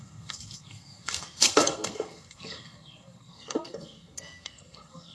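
Metal hand tools clattering as they are rummaged in a tool box, with a few sharp clinks, the loudest about one and a half seconds in. Near the end come lighter metal clicks as pliers are set on a nut on the amplifier's metal case.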